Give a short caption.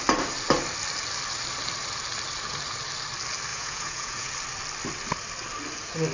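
Chicken in a thick, well-fried tomato-onion masala sizzling steadily in a pot.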